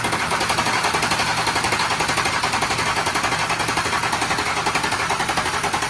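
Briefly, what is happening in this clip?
Audi S4 B9's 3.0-litre turbocharged V6 petrol engine, running with new revised rocker arms fitted.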